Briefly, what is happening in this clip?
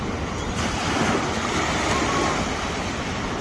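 Small waves of surf washing steadily onto the shore, with wind rumbling on the microphone.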